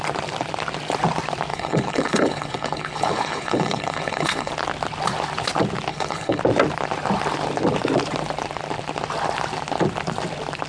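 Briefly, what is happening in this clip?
Light wet pattering over water, with scattered sharp clicks and knocks as a freshly caught Arctic char is unhooked in a landing net in a wooden rowboat.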